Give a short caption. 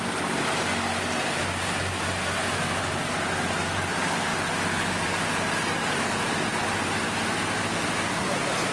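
Speedboat engine running as the boat gets under way, with a steady rush of water along the hull.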